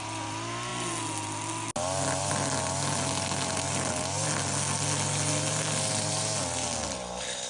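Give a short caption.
Two-stroke brushcutter engine running at high throttle while cutting tall grass, its pitch wavering as the load changes.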